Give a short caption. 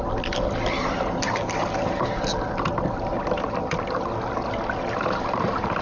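Electric trolling motor of 40 lb thrust running steadily, a hum of several level tones, with water lapping at the inflatable boat's hull and scattered light knocks.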